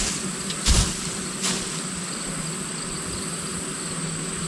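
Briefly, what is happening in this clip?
Steady high chirring of insects.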